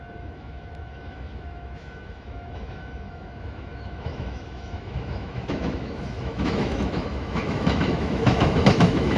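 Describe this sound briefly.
Kintetsu electric trains running past close by.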